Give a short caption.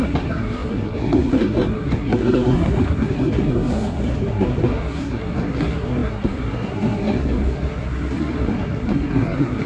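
PATH PA5 subway train running at speed, heard from inside the car.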